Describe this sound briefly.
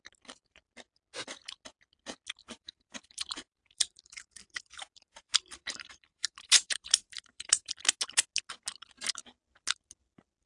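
Close-up chewing of crunchy food, beginning with a bite of raw cucumber.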